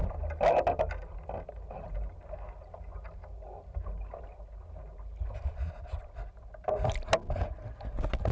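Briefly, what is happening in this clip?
Water churning and rumbling around a capsized 49er skiff, heard muffled through an underwater action camera.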